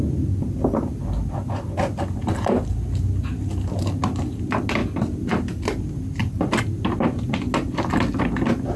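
Irregular small clicks and knocks of hands fumbling an AV cable plug against a device's socket, which will not go in, with one sharper knock about two and a half seconds in.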